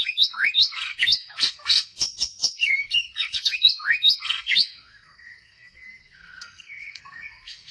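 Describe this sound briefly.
White-rumped shama singing.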